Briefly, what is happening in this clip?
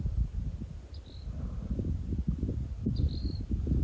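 Wind rumbling and buffeting on the microphone.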